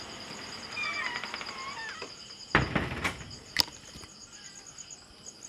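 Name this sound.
kitten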